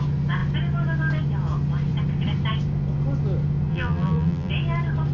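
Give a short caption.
Steady low diesel engine hum heard from inside a moving vehicle.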